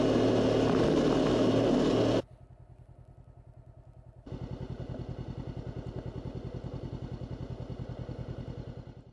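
Motorcycle engine and wind rush at road speed, cut off suddenly about two and a half seconds in. Then a motorcycle engine runs at low revs with an even pulsing beat, growing louder about four and a half seconds in as the bike comes closer, and fades out near the end.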